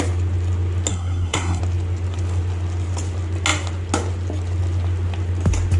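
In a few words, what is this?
spoon stirring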